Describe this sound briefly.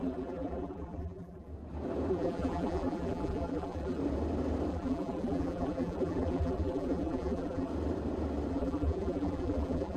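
Automatic tunnel car wash machinery running: a loud, steady rushing noise over a low rumble. It dips briefly.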